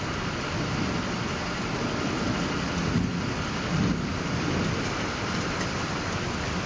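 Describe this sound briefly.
Steady rain of a summer thunderstorm, with thunder rumbling low several times.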